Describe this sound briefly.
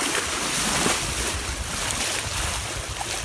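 Wind buffeting the microphone, a steady low rumble, over water rushing past a moving boat's bow.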